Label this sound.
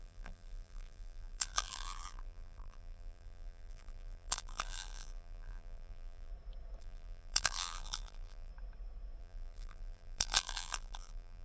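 cooking utensils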